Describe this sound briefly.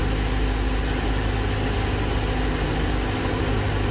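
Cessna 172's piston engine and propeller running steadily, heard from inside the cabin on final approach.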